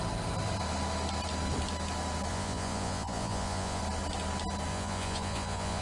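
Steady mechanical hum and hiss from a nearby running machine, with a few faint clicks and rustles of book pages being handled and turned.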